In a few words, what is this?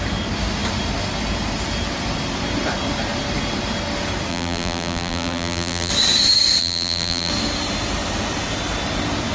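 machinery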